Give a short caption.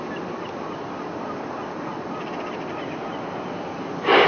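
Steady low rumble.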